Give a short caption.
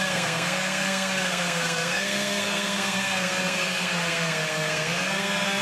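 Several two-stroke chainsaws run at once, cutting into wood. Their engine pitch keeps rising and falling as the revs change, with no break.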